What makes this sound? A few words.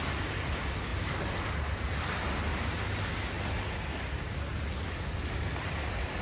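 wind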